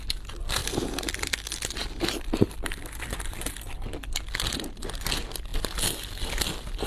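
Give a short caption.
Crisp pan-fried vegetable-filled pastry crunching as it is bitten and chewed.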